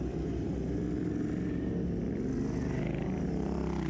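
Royal Enfield 650 parallel-twin race motorcycles riding slowly past close by, one after another, engines running steadily; near the end the nearest bike's note rises and then slides down as it goes by.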